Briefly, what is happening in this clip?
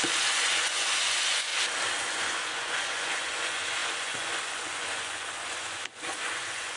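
Makhlama, minced meat and egg, sizzling in a frying pan, with occasional light taps as it is stirred.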